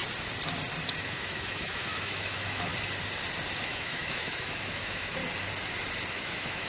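Meat kebabs on wooden skewers sizzling on a gas grill: a steady frying hiss with a few faint crackles, cutting off suddenly near the end.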